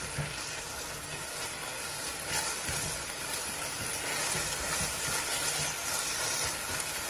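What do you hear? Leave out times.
Diced onion sizzling in hot oil in a stainless steel frying pan, stirred with a spatula.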